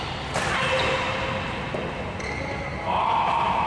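A badminton rally: a racket strikes the shuttlecock sharply about half a second in, with shoes squeaking on the court floor. Near the end comes a louder, drawn-out sound.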